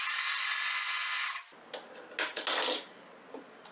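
Electric sewing machine running steadily for under two seconds as it stitches a seam, then stopping. A couple of short noises follow as the sewn piece is handled.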